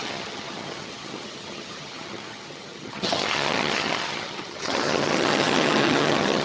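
Surf washing onto a beach: a steady rush of breaking waves that eases off, then swells again with a wave about halfway through and a bigger one about two-thirds of the way in.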